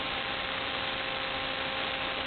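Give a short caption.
Steady electrical hiss with a faint hum made of several steady tones, unchanging throughout: electrical noise on the sewer inspection camera's recording.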